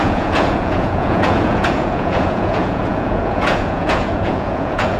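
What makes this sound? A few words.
steam train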